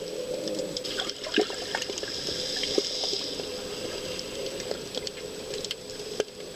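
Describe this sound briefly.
Underwater ambience recorded through the camera's housing.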